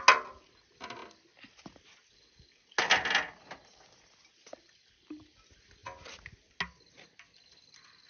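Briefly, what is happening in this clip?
Long-handled metal ladle scraping and knocking against a large metal wok as thick sugarcane molasses is scooped out and poured into glass jars.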